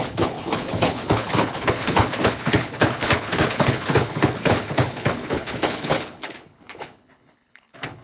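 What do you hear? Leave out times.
Beko front-loading washing machine spinning with heavy bricks in its drum.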